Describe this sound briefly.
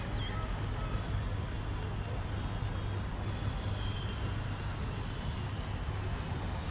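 Steady outdoor ambience from the ground microphones of a near-empty cricket stadium: a low hum under an even haze, with a few faint, short high chirps.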